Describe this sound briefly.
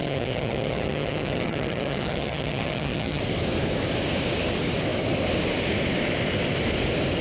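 Steady rush of a creek cascading over rocks: an even wash of water noise without breaks.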